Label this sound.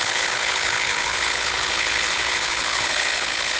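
rotary hammer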